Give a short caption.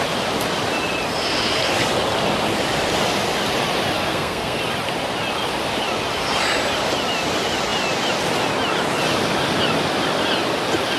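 Steady wash of sea waves breaking on the shore, mixed with wind.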